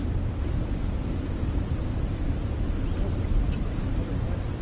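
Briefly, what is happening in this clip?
Steady low rush of water flowing below a dam spillway.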